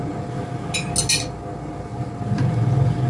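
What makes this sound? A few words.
utensil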